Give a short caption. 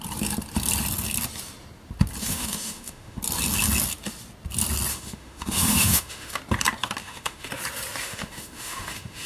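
Cardstock and patterned paper being handled, slid and pressed down on a craft mat, with a series of scraping, rustling strokes as adhesive is run onto a panel and it is stuck in place.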